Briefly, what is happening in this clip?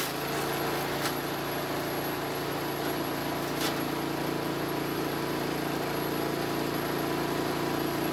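Small gas engine of a Landworks compact wood chipper running steadily.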